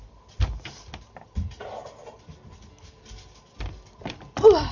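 A few dull thumps and light clicks from someone moving about and handling things close to the microphone. A brief voice sound comes near the end.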